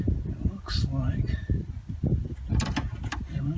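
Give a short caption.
A plastic wiring connector in a truck's engine bay being worked by hand, giving a few sharp clicks over uneven surges of low rumbling noise.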